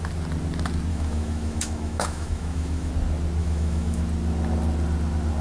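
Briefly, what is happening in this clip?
Soil being worked on a plastic tarp with a garden tool.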